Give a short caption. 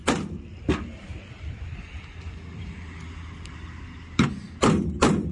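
Claw hammer striking a grommet kit's hole cutter to punch eyelet holes through a rubber-backed step rug on a metal truck tailgate.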